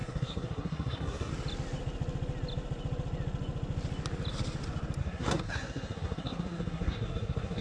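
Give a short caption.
Honda ADV150 scooter's single-cylinder engine running steadily under way.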